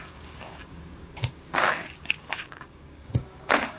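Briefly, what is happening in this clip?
Hands massaging the neck and behind the ears, with fingers rubbing over skin and hair.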